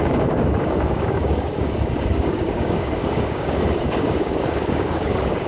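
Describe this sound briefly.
Passenger ferry under way, heard from inside its cabin.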